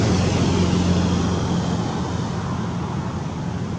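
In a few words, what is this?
vehicle engine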